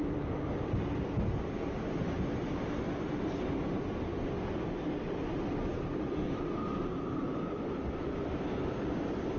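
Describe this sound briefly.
R179 subway car running on the rails, heard from inside the car: a steady, loud rumble of wheels and track.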